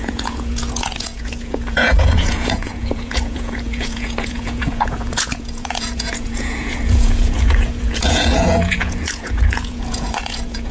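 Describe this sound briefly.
Close-miked eating of crispy ramen fried rice: a metal spoon scraping and clinking against a nonstick frying pan, with chewing and crunching in between.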